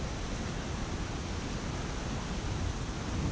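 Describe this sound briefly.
Fast-flowing brook rushing over rocks in white water, a steady, even rush of water.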